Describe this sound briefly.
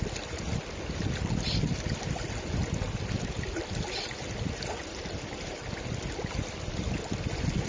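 Shallow rocky river running over and around boulders: an uneven low rush of water.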